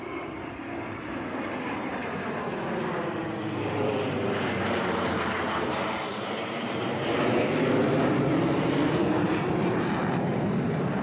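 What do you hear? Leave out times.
Two F/A-18 jets and a propeller warbird flying over in formation.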